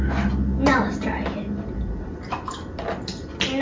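Water poured from a glass into a funnel, running through the tubes of a homemade digestive-system model and splashing into a plastic tub on the floor.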